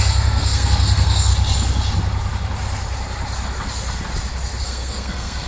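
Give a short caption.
V/Line N-class diesel-electric locomotive, with its 12-cylinder EMD two-stroke diesel, hauling passenger carriages past.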